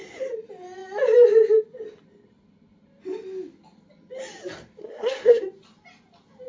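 A person laughing in several short bouts, over a faint steady low hum.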